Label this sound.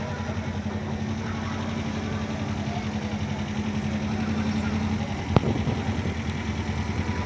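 car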